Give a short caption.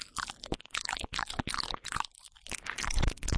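Close 'ear eating' mouth sounds on a binaural microphone: wet clicks, smacks and tongue movement right against the mic's ear.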